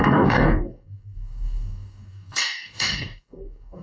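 Ice cubes dropping into an empty drinking glass, clattering against the glass in a quick burst of several hits in the first second. A little past the middle come two sharp, ringing glass clinks about half a second apart.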